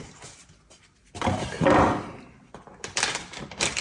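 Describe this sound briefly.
Handling of a cardboard product box: several separate thunks and sliding knocks as it is picked up and opened.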